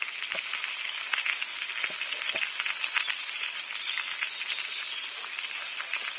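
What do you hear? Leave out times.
Chicken pieces frying in oil in a pan over campfire coals, a steady sizzle full of small crackles and pops.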